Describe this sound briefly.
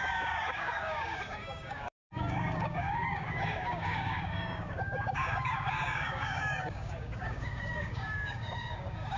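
Many roosters crowing and clucking at once, their calls overlapping without pause over a steady low rumble.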